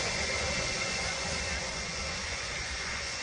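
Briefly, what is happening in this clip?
Twin jet engines of a JetBlue airliner running at taxi power as it swings onto the runway.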